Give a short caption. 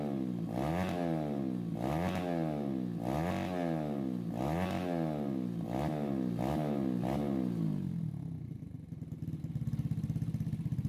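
Yamaha Vega R's four-stroke single-cylinder engine, bored up with a 53 mm FIM piston and fed by a 28 mm PWK carburettor, revved over and over.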